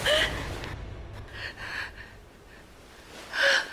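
A woman gasping and breathing hard as she wakes with a start from a nightmare. A short cry comes just at the start, ragged breaths follow, and one sharp, loud gasp comes near the end.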